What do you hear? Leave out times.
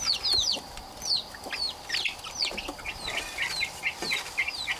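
A group of chicks peeping constantly.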